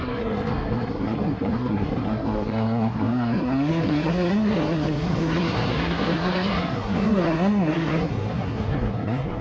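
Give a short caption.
Yamaha YZ144 two-stroke motocross bike's engine revving hard, its pitch rising and falling again and again as the rider works the throttle.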